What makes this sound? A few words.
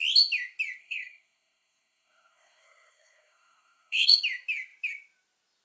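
thrush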